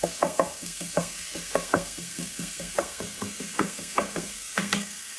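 A wooden spatula tapping and scraping quickly and irregularly against a non-stick frying pan as ground beef, onion and red pepper are mashed and stirred, over a steady sizzle of the mixture frying.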